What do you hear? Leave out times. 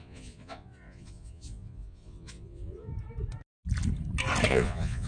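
Spatula stirring loaches in a wok of simmering sauce.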